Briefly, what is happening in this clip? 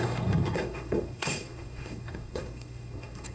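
Thompson PWZ500 industrial sewing machine stitching through heavy canvas in several runs with a steady stitch rhythm, stopping briefly between runs.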